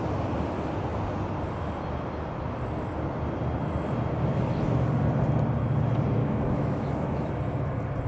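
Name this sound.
diesel locomotive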